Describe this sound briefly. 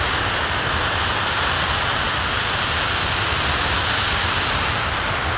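RS-25 liquid-hydrogen/liquid-oxygen rocket engine firing at steady thrust: a continuous deep rumble with a broad hiss, unchanging in level.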